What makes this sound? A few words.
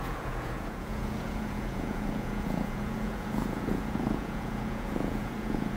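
cat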